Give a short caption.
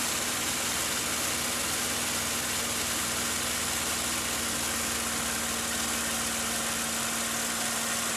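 Packard Merlin V-1650-7 V12 of a P-51D Mustang in aerobatic flight, heard from inside the cockpit as a steady engine drone mixed with wind and airframe noise.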